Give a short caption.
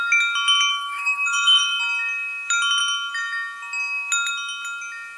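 Wind chimes ringing: a handful of bright fixed notes struck at random in dense clusters.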